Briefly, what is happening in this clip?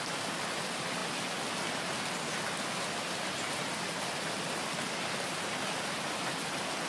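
Steady rain, an even hiss of falling drops that does not let up.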